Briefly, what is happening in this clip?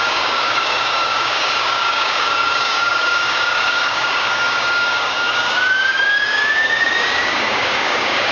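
Boeing 747-400 freighter's four jet engines spooling up to takeoff thrust.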